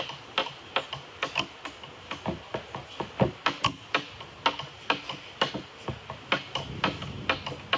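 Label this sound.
tapping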